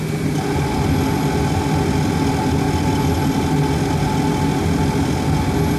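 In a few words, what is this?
blower fan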